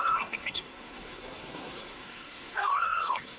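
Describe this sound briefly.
Several birds calling and chirping.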